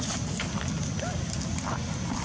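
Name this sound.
monkey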